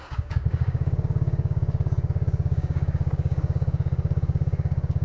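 Single-cylinder scooter engine with an aftermarket exhaust and its dB killer fitted, starting from cold a fraction of a second in and settling straight into a steady, evenly pulsing idle.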